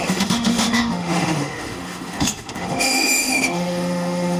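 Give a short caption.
Electric winch motor of a small tripod drop-hammer pile driver running with a steady hum.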